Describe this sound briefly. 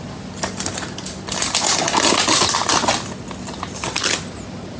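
Foil wrapper of a 2020 Panini Select football card pack being torn open and peeled off the cards, crinkling. There are three spells of crinkling.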